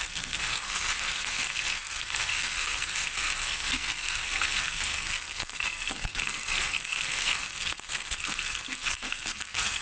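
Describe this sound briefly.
Pieces of hamburger patty frying in hot oil in a small nonstick pan: a steady sizzle with dense crackling.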